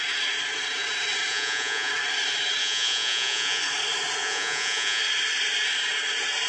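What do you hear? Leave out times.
The twin Pratt & Whitney Canada PW545B turbofans of a Cessna Citation XLS business jet running at taxi power: a steady jet whine with several high tones over a rushing noise.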